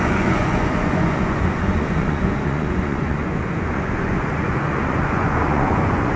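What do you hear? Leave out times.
Road traffic passing beneath a concrete flyover: a steady mix of engine and tyre noise from motorcycles and rickshaws, swelling and easing as vehicles go by.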